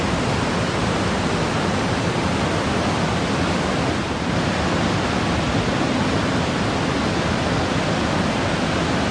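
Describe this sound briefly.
Spokane Falls: a steady, loud rush of whitewater pouring over the falls and a dam spillway on the Spokane River.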